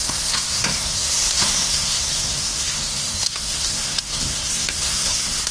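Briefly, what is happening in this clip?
Beef flank steaks sizzling as they sear on the hot grate of a kamado charcoal grill, with a few sharp clicks and taps from the metal tongs as the steaks are turned.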